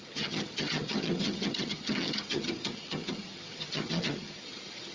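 Irregular light clicks and taps of an aluminum tube brace being handled and set against the transom inside an aluminum jon boat, with a second short cluster of knocks about four seconds in.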